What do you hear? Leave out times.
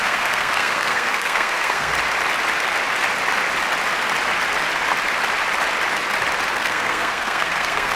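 Concert-hall audience applauding, a steady, dense clapping that keeps an even level.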